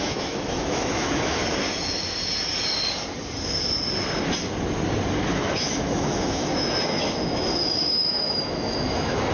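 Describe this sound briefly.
Freight train's container wagons rolling past close by: a steady loud rumble of wheels on rail, with short high-pitched wheel squeals coming and going throughout.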